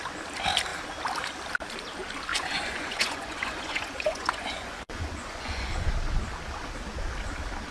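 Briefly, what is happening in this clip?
Water running over rocks in a shallow stream, a steady rushing.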